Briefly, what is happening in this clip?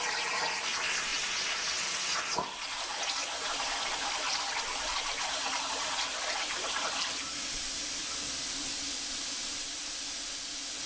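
Plasma cutting torch of a 45-amp Razorweld plasma cutter cutting steel on a CNC table: a steady, loud hiss of arc and compressed air.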